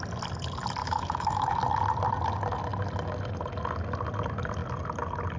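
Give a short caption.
Tea poured in a thin stream from a clay gaiwan into a glass pitcher.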